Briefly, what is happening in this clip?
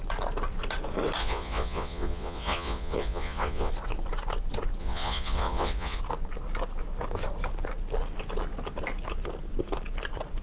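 Close-miked eating sounds: chewing shellfish eaten from the shell, with many short wet clicks and smacks throughout.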